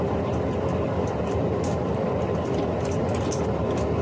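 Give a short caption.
Clothes hangers clicking against a closet rod and each other as hanging garments are sorted: irregular light clicks over a steady low room hum.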